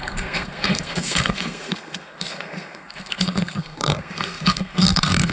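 Wet mouth sounds of someone eating a spoonful of mayonnaise: irregular smacking and small clicks. In the last second or so there are muffled closed-mouth voice sounds.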